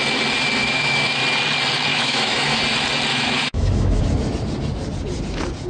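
A corded electric disc sander runs steadily with a thin high whine, sanding the front body panel of a VW Kombi. About three and a half seconds in it cuts off abruptly and gives way to rubbing strokes of hand sanding on the bodywork.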